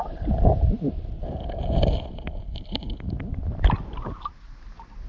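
Muffled rumbling and sloshing of creek water heard through a camera held underwater, with a few sharp clicks and knocks about three to four seconds in.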